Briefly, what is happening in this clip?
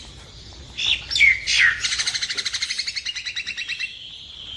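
Common myna calling.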